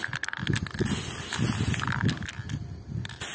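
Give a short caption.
Aerosol can of acrylic spray paint hissing in repeated spurts, with short breaks between passes as it is sprayed onto wood.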